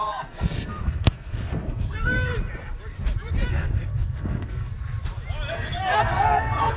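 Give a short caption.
Rugby players' voices calling across the pitch during open play, over a low wind rumble on a running referee's body-worn camera microphone.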